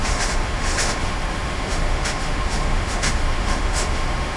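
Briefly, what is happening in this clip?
Felt-tip marker writing on spiral-notebook paper.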